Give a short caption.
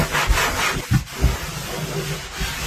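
Clothes and hangers being handled, with rustling and light knocks.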